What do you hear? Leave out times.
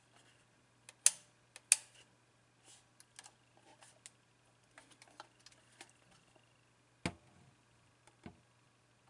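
Kiev 60 medium-format SLR camera body being handled and turned over in the hands: scattered light clicks and knocks.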